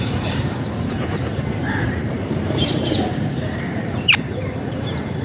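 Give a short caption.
A flock of rose-ringed parakeets feeding.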